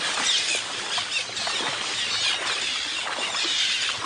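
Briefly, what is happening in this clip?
Small waves lapping on a sandy shore, the shallow water fizzing and crackling as it washes over the sand.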